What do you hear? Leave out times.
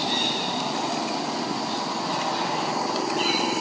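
Motor traffic.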